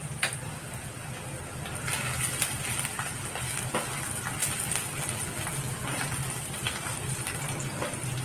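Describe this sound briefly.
Sliced onions and whole spices sizzling in hot oil in a stainless steel kadai.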